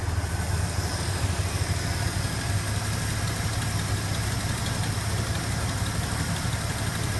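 AMC 232 inline six of a 1971 International Harvester Scout II idling steadily, freshly started, while its ignition timing is set by turning the distributor.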